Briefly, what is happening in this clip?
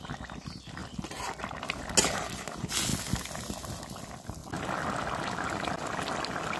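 Pork and radish frying in a metal wok, sizzling loudly, with a metal spatula scraping and clinking against the pan.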